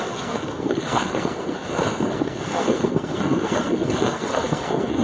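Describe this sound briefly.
Wind buffeting the microphone, with a continuous rushing wash of choppy water as a small sailing dinghy sails along.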